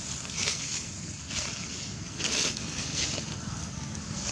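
Wind rumbling on the microphone, with five or six short rustles of dry fallen leaves, the loudest about halfway through.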